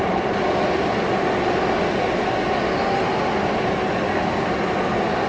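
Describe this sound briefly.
Interior noise of a Singapore MRT North East Line electric train running steadily at speed through an underground tunnel, heard from inside the carriage at the doors.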